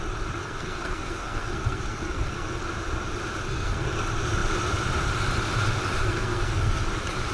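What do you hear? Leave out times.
Whitewater rapid rushing and splashing, heard from a kayak in the waves: a steady hiss with irregular low knocks and rumbles.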